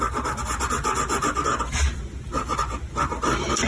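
Pencil shading on drawing paper: faint, quick, even scratching strokes, with a short pause a little after halfway before a few more strokes.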